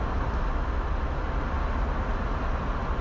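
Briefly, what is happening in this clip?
Car driving, heard from inside the cabin: steady low engine drone and tyre rumble, even throughout.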